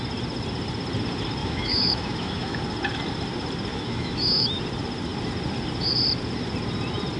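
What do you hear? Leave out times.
Bush ambience.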